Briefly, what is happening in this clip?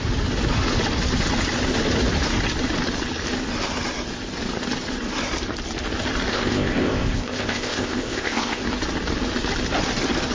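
Mountain bike running down a trail, heard from a chest-mounted action camera: continuous rough tyre and bike rattle noise mixed with wind on the microphone.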